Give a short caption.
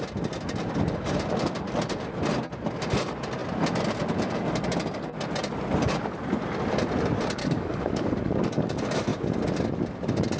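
Open-sided Land Rover Defender driving over a rough, rocky dirt track: the engine running under a constant clatter of the body and fittings jolting, with wind buffeting the microphone.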